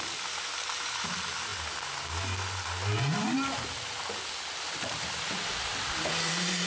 Whales sound by hydrophophone DPA saint paul, ile de la reunion - Whales sound by hydrophophone saint paul, ile de la reunion
Baleines à bosse enregistrées à l'hydrophone DPA au large de saint Paul de la réunion
4 August, ~20:00